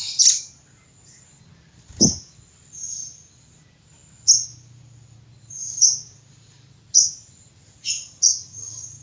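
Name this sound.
sunbird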